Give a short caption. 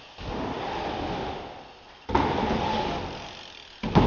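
Mountain bike tyres rolling on skatepark ramps.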